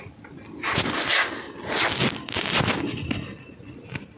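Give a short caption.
Scuffing footsteps and rustling handling noise from a phone being moved around, with a few sharp clicks.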